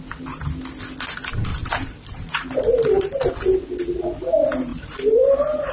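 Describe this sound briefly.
Rolled newspaper weaving tubes clicking and rustling in the hands as stakes are bent and tucked behind their neighbours, many small irregular ticks.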